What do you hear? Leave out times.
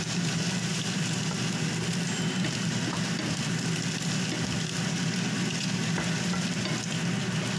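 Sliced white bitter gourd and garlic sizzling steadily in a frying pan while being stir-fried, with faint scraping ticks as the slices are stirred.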